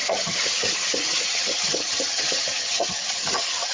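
Pork belly sizzling in hot oil in an electric pan, a steady hiss with a spatula tapping and scraping against the pan two or three times a second.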